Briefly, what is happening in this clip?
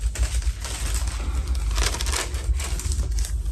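Thin Bible pages rustling and crinkling as they are turned, in several soft swishes.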